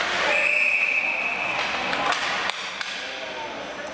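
Referee's whistle blown once in an ice arena, a steady high tone lasting a little over a second, over crowd chatter; a few sharp knocks of sticks or puck follow in the second half.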